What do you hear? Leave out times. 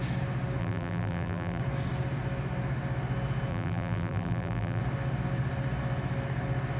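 Caltrain EMD F40PH diesel locomotive standing at the platform, its engine running with a steady loud drone.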